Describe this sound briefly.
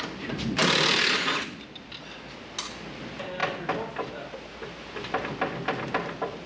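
Metal clanks and knocks as an old front strut and coil-spring assembly is worked loose from the wheel well of a Mk1 VW Rabbit pickup and pulled out.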